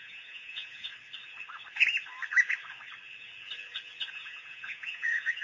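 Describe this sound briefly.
African wild dogs twittering.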